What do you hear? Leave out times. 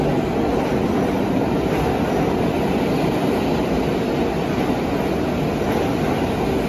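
An R46 New York City subway train pulling into an underground station and running along the platform: a steady rumble of steel wheels on rail that eases a little as it slows, with a few clicks over rail joints.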